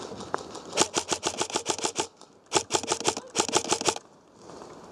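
Custom M4 airsoft electric gun (AEG) firing on full auto in three bursts, each a rapid string of cracks from the gearbox cycling. The first burst runs about a second and the next two are shorter.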